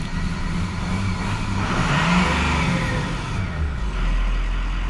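Ford 6.0L Powerstroke V8 turbodiesel revved once from idle, rising to a peak about two seconds in and falling back to idle. On this first hit of throttle it gives a little spit and sputter.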